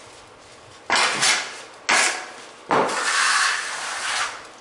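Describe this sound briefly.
Taping knife scraping down a drywall joint in repeated strokes, pressed hard to squeeze excess joint compound out from under the paper tape while leaving the bevel filled.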